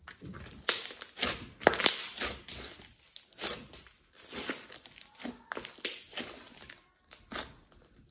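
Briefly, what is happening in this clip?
A large lump of thick, clay-mixed slime being squeezed and kneaded by hand: an irregular run of wet squelches and small air-bubble pops.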